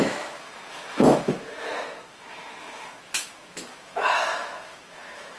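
A woman breathing hard after a workout, with long heavy exhales near the start and again about four seconds in. A short louder sound comes about a second in, and a sharp click about three seconds in.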